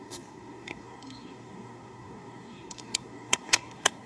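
Sharp plastic-and-metal clicks from a Colt Defender CO2 BB pistol being handled as its grip panel is fitted back over the CO2 cartridge. There are a few single clicks early, then a quick cluster of louder snaps in the last second.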